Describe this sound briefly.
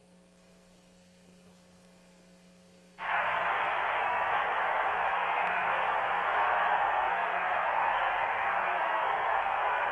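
Dead air on a television broadcast feed knocked out by an earthquake.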